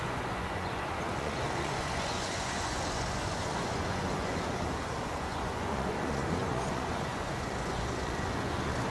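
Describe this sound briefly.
Airbus A321 airliner's twin jet engines running at idle as it taxis: a steady low rumble with a faint, thin high tone.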